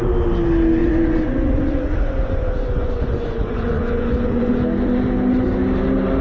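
Porsche Boxster S (987.2) 3.4-litre flat-six running at speed. Its pitch eases down through the middle and settles lower in the second half, over a steady low road and wind rumble.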